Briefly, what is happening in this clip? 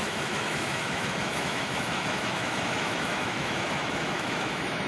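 Freight train of covered hopper wagons rolling past: a steady rumble and clatter of wheels on the rails, with a faint steady ringing tone.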